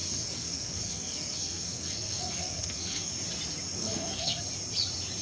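Insects trilling steadily at a high pitch, with a few short bird chirps over them.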